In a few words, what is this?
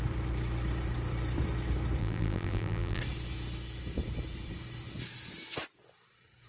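tire inflation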